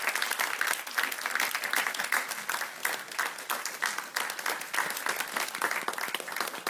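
Audience applauding, a dense run of clapping that begins to thin out and fade near the end.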